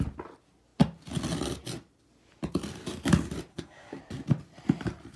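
Cardboard shipping box being handled: a string of sharp knocks and taps on the cardboard, the loudest right at the start, with scraping and rustling of the cardboard between them.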